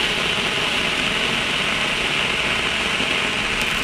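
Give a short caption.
SF-4141 Super Torch handheld firework burning with a steady hiss.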